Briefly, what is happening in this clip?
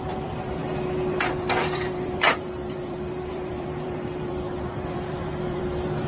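A truck engine running steadily at a raised speed.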